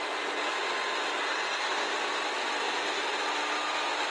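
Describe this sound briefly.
KiHa 122 series single-car diesel railcar pulling away under power: a steady engine and running-gear noise.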